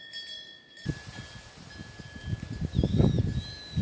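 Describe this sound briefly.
Temple wind bells ringing on and on in a high, steady tone, with wind gusting and rumbling on the microphone.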